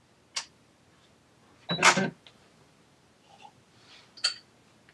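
A computerized sewing machine being switched on: a click about half a second in, a short mechanical clatter about two seconds in, and another click near the end.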